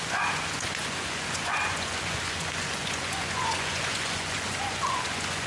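Steady rain falling, with scattered sharp ticks of single drops.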